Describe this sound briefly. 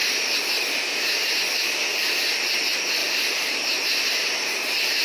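Night chorus of crickets and katydids: many insects calling at once in a dense, steady, pulsing trill.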